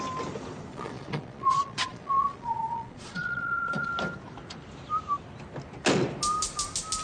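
A person whistling a slow tune in single held notes that step up and down in pitch. About five and a half seconds in comes a loud thud, followed by a rapid run of ticks.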